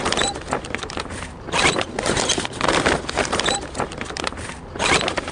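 A jib being hoisted up a roller-furler headstay: irregular rustling of the sailcloth and scattered clicks from the rigging, coming in several short flurries.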